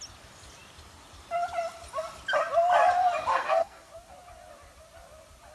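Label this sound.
beagle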